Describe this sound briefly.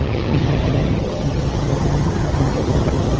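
Ocean surf washing onto a sandy beach, with wind buffeting the microphone.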